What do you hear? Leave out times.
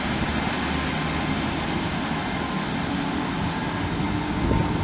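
Hitachi Class 800-series Intercity Express Train pulling away from the platform: a steady rumble with a faint high whine rising slowly in pitch as it gathers speed.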